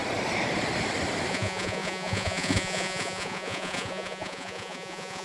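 Sea surf washing against a rocky shore, a steady rushing, with some wind on the microphone.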